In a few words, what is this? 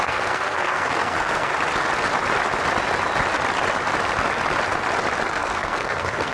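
crowd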